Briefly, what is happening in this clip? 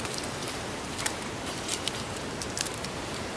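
Hands scooping moist fishing groundbait from a thin plastic bag: the bag crinkles and the bait squishes in a few short, scattered crackles over a steady background hiss.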